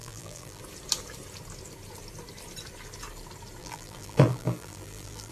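Coconut-cream chicken curry simmering in a frying pan with a soft, steady bubbling. There is a sharp tick about a second in, and two low knocks in quick succession about four and a half seconds in.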